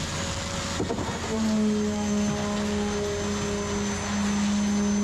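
Concrete pump's engine running at steady high revs, a loud, steady drone, while concrete is pushed through the pump hose. The drone grows louder about one and a half seconds in.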